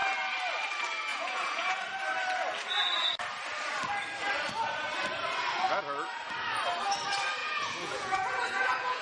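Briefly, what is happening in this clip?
Basketball game in a gym: a ball dribbling and bouncing on the hardwood floor amid spectators' and players' voices in an echoing hall.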